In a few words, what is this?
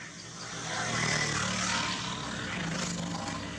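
vehicle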